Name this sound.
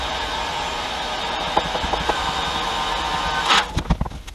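heat gun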